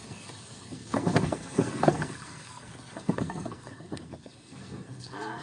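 Water splashing in shallow floodwater: a cluster of irregular splashes about a second in, and another shortly after the middle.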